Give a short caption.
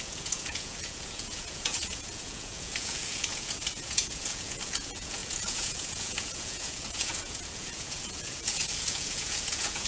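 Beaten egg sizzling in an oiled frying pan as it is stirred and broken up into scrambled pieces, a steady frying hiss with many small sharp crackles.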